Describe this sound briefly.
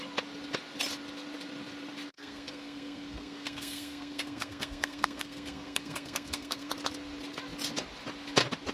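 A steady machine hum under frequent clicks, crackles and light clatter as stainless steel tubing is handled and TIG-welded on a steel workbench.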